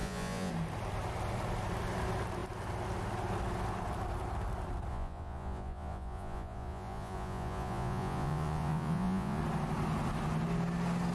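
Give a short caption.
Pickup truck engines running as the trucks drive past, with the engine note rising and falling as they accelerate and ease off.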